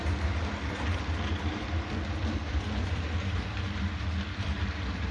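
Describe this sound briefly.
Model railway train, a steam-outline locomotive hauling a rake of coaches, running along the layout track: a steady low motor hum with the light rolling rattle of wheels on the rails.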